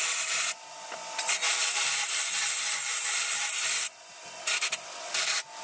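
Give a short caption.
Ryobi 150 mm bench grinder running while high-tensile steel bolts are ground down to length against its wheel: a loud grinding hiss in a series of passes broken by short pauses, over the steady tone of the motor.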